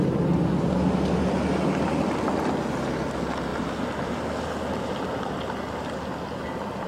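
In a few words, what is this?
train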